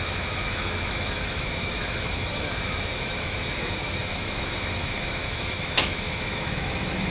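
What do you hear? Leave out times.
Steady hum of road traffic, with two sharp clicks.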